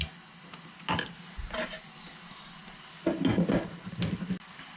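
Metal spoon and chopsticks clinking and scraping against a ceramic bowl while mixing a thick gochujang sauce: a few scattered clinks, with a quick run of sharper clinks about three and a half seconds in.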